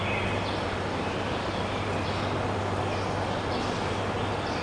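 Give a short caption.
Outdoor park ambience.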